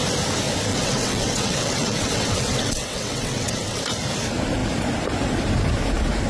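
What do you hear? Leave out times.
Steady rush of a small stream, with a few sharp clicks.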